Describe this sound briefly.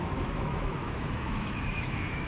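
City street traffic: a steady rumble of engines and tyre noise, with vehicles passing by now and then.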